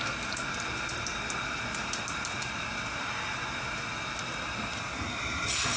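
Hot frying oil in a pan giving a steady faint hiss with scattered light crackles, then near the end a sudden louder sizzle as a raw minced-meat cutlet is laid into the hot oil and starts to fry.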